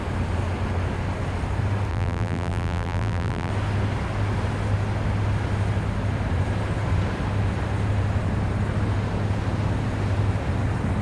Wasted Sound from the head of the KNSM.
Noord-Holland, Nederland, 4 December, ~13:00